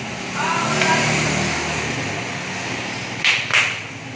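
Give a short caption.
Scattered sharp knocks and clicks on hard surfaces, irregularly spaced.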